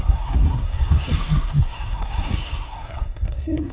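Wind and ride rumble buffeting the microphone of a camera on a small electric dirt bike moving along a dirt trail. Through the middle, a high-pitched wordless voice rises and falls over it.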